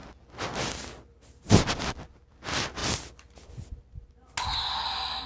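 Mouthed gunshot noises: a few sharp clicks, then several short breathy bursts, then two longer steady hissing blasts near the end.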